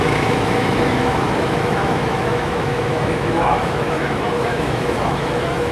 Ln., Liancheng Rd., Zhonghe Dist., New Taipei City - In the Market
In the Market, Traffic Sound
Sony Hi-MD MZ-RH1 +Sony ECM-MS907